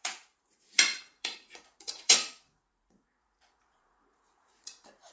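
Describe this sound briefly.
Utensil clinking and scraping against a plate of cut watermelon.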